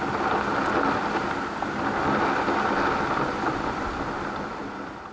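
Heavy rain pouring down steadily, fading out near the end.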